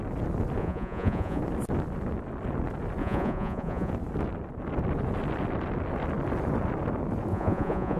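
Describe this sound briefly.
Jetboat with a Berkeley jet pump running at speed close by.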